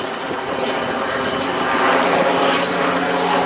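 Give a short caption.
Westland Wessex helicopter flying a display overhead, its rotor blades and turbine engine running steadily. The sound swells and fades as it manoeuvres.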